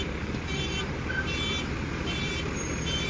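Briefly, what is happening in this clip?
JCB 3DX Super backhoe loader reversing under load.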